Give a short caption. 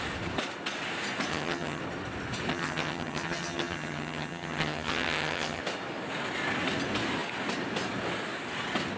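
Freight train of tank wagons rolling past close by, its wheels clattering over the rails in a continuous loud rumble.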